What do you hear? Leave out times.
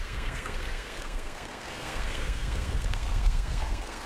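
Small rocky mountain stream running.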